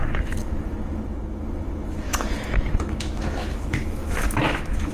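Tarot cards being handled: a scattering of light, irregular clicks and taps of cards, a little busier near the end.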